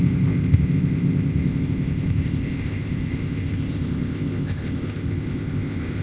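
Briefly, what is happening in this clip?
Jet airliner cabin noise at a window seat during the climb: a steady, deep drone of the engines and rushing air, with a faint high whine over it.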